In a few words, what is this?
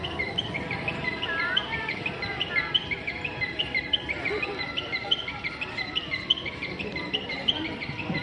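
chirping animals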